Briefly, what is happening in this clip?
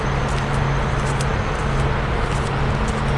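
Coal belt conveyor running: a steady mechanical rumble and hum from the belt and its idler rollers, with scattered light clicks.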